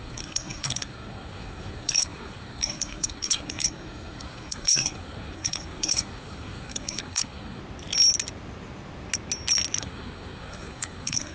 Sound effects > Other mechanisms, engines, machines
Chain and padlock 250607 05h40ish Albi
Subject : A thick chain and padlock attached to the stone near Albi's hydroelectric station. Date YMD : 2025 06 07 (Saturday). Early morning. Time = 05h40 ish Location : Albi 81000 Taarn Occitanie France. Hardware : Tascam FR-AV2, Rode NT5 with WS8 windshield. Had a pouch with the recorder, cables up my sleeve and mic in hand. Weather : Grey sky. Little to no wind, comfy temperature. Processing : Trimmed in Audacity. Other edits like filter, denoise etc… In the sound’s metadata. Notes : An early morning sound exploration trip. I heard a traffic light button a few days earlier and wanted to record it in a calmer environment.
2025, 81000, Albi, City, Early, Early-morning, France, FR-AV2, hand-held, handheld, Mono, morning, NT5, Occitanie, Outdoor, Rode, Saturday, Single-mic-mono, Tarn, Tascam, urbain, Wind-cover, WS8